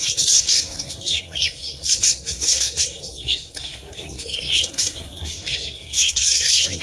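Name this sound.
budgie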